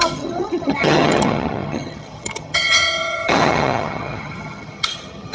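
Sharp pops from a child's red toy cap gun, several over a few seconds, each ringing out with echo off bare concrete. A short bell-like chime rings briefly in the middle.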